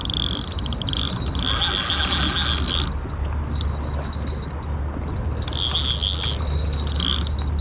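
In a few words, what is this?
fishing reel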